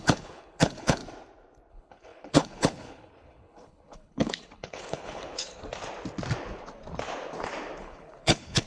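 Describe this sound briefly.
AR-15 rifle fired rapidly at close range, shots in quick pairs and triples with short pauses between groups.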